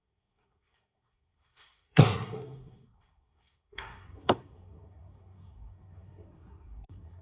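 A loud slam-like knock that rings out for about a second, followed a couple of seconds later by a softer second hit and a sharp click, then a steady low background noise.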